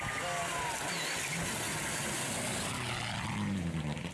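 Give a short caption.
Rally cars passing one after another at racing speed, their engines revving hard with the pitch climbing and falling through gear changes several times over.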